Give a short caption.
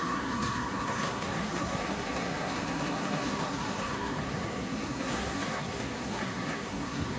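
Horizontal hydraulic baling press running: a steady machine hum from its hydraulic power unit, with a faint whine that comes and goes.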